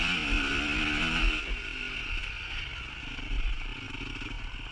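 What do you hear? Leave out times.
Motocross bike engine revving hard and climbing through the gears, the revs rising and dropping again several times as the rider shifts and rolls off, heard from a GoPro mounted on the bike with wind noise on the microphone.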